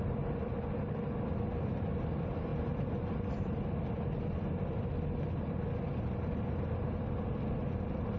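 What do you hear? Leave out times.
Steady road and engine noise of a car driving, heard from inside the cabin, with a steady hum.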